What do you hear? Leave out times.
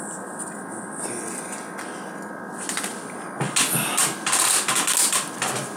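A deck of tarot cards being shuffled and handled.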